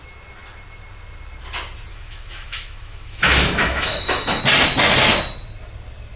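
A low steady hum, then a sudden loud clattering bang about halfway through, followed by two sharper bangs a second later that die away within about a second.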